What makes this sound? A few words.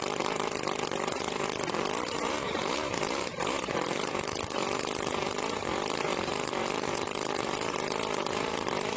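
model engine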